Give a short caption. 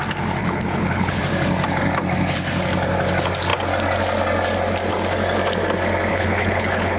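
A vehicle engine idling steadily.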